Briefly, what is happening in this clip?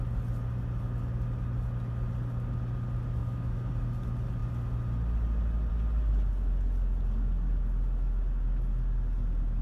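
Toyota HiAce van driving, heard from inside the cabin: a steady low engine and road drone.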